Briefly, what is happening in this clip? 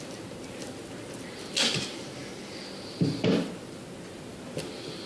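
Hard knocks of fillet knives on a plastic cutting board as they are set down and picked up while filleting fish.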